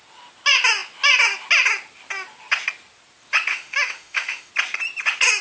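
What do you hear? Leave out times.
Red rubber spider dog toy squeaking repeatedly as a French bulldog chews on it, in quick runs of short, high squeaks broken by brief pauses.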